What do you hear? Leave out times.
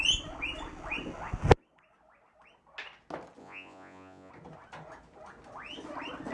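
Baby guinea pig purring: a rapid, pulsing run of short repeated calls.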